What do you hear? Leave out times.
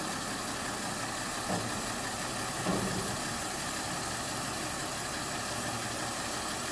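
Peterbilt 310 garbage truck's diesel engine running at the curb with the Amrep front-loader arms working.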